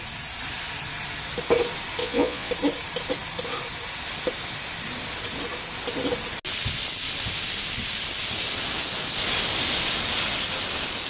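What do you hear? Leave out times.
Steamed taro leaves (kochu shak) frying in hot oil in a wok: a loud, steady sizzle.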